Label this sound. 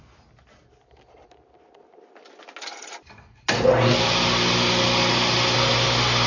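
table saw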